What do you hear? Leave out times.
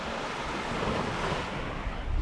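Small waves washing gently onto a sandy beach.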